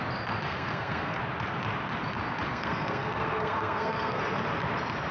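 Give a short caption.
Several basketballs being dribbled on a hardwood gym floor, a rapid, uneven patter of bounces.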